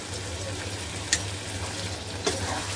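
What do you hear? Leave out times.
A spatula stirring a thick, nearly finished mutton kaleji curry in a pan over the heat, with a steady sizzle. A few sharp knocks come from the spatula striking the pan.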